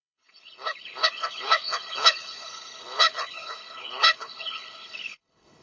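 Bird calls: a quick series of short, repeated calls that start about half a second in and cut off suddenly near the end.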